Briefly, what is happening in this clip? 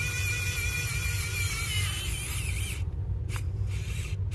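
Pen-style electric precision screwdriver driving small screws into a 3D-printed plastic part.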